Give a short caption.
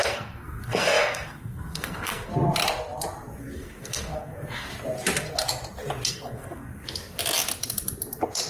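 Irregular clicks, taps and short scrapes as a pressed-aluminium radiator guard is worked into place against a motorcycle's radiator by hand.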